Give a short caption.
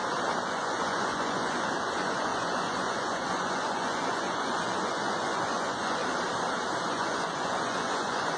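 Floodwater torrent rushing down a narrow alley, a steady, unbroken rushing of fast muddy runoff from a heavy downpour.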